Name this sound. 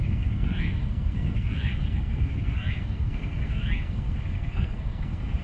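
bird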